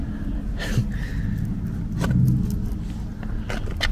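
Steady low road and engine rumble heard inside a moving car's cabin, with a few light clicks and knocks.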